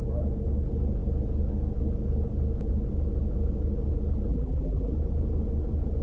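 Steady low hum of a parked car's engine idling, heard from inside the cabin, with one faint tick about two and a half seconds in.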